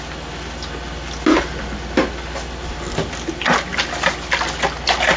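A few separate knocks and taps of handling, most of them in the second half: a large glass jar being picked up and tilted in the hands.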